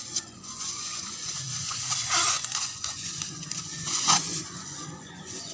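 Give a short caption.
Clear plastic bag rustling and crinkling as it is pulled and wrapped around a grafted papaya stem, with a few sharper crackles.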